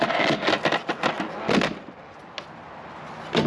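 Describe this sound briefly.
Plastic clicking and knocking as a kayak's hatch and its storage tray are handled.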